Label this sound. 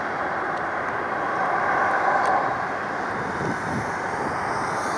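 jet engine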